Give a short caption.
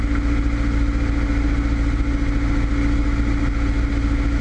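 Single-engine Cessna's engine and propeller droning steadily, heard inside the cabin.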